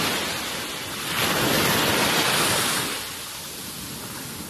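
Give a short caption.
Wash of wind and small waves at a rocky shoreline.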